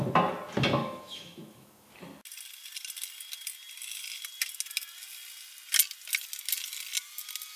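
Metal stand panels knocking together and ringing, then, after about two and a half seconds, light metallic clinks of small bolts and hardware being handled.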